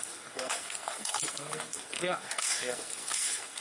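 Rifle actions clicking and clacking irregularly as several cadets work their cocking handles and dry-fire during an unload drill, about half a dozen sharp metallic clicks. Voices call 'clear' between them.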